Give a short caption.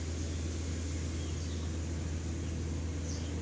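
A steady low mechanical hum, like a running engine or motor, holds at an even level throughout.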